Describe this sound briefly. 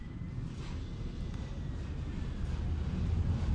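Interior running noise of a Bucur V2A-T tram: a low rumble of wheels on rails that grows steadily louder as the tram gathers speed.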